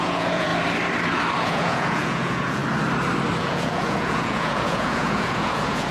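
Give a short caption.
Road traffic on a multi-lane road.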